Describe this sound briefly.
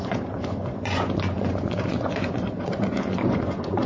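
Pot of mung bean and vegetable soup boiling on a gas stove: steady bubbling with frequent sharp pops, over a low steady hum.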